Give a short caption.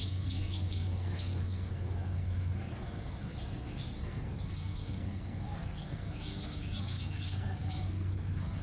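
Steady high-pitched insect drone with frequent short bird chirps over it.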